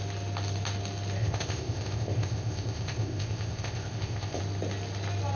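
Okra and sliced onions sizzling in hot oil in a nonstick kadai: a steady hiss with scattered small crackles.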